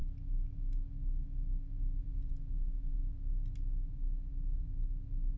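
Steady low rumble with a constant hum, and a few faint light clicks of a metal caliper's jaws on a thin knife blade.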